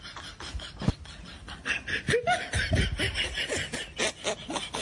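People laughing: quick bursts of chuckles and snickers that grow louder about one and a half seconds in, with a sharp knock about half a second in.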